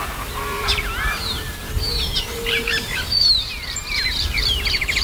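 Several wild birds calling at once: short chirps, whistled notes that glide up and down, and a quick series of rapid notes a little past halfway. A low background rumble runs underneath.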